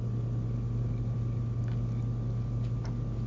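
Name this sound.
hum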